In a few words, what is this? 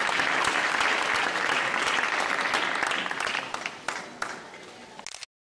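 applause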